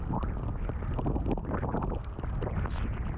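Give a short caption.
Loud, low wind buffeting on the microphone of a bicycle riding through a heavy rainstorm, mixed with rain and the spray of tyres on a waterlogged road.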